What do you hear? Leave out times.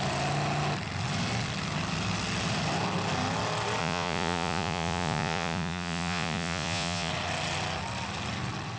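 Several demolition derby cars' engines running loud and revving up and down as the cars drive and ram one another, with voices mixed into the din.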